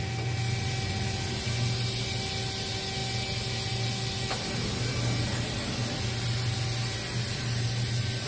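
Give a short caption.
OKK HM6300S horizontal machining center running as its spindle head traverses along the Y axis: a steady machine hum with several constant tones and a high hiss.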